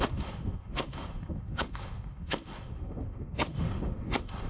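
Pistol fired six times in steady succession, a little faster than one shot a second, each sharp crack followed by a short echo.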